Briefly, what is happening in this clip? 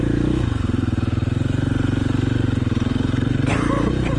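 Enduro motorcycle engine running at low, steady revs.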